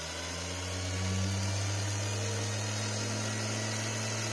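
Washing-machine universal motor running at full speed with a steady low hum, building up over the first second or so. The damaged TRIAC speed controller is feeding it full power even though its knob is set to minimum.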